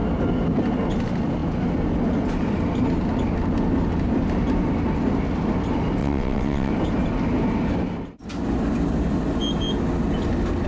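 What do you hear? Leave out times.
Tosaden streetcar running, a steady rumble of motor and wheels on the rails heard from inside the car.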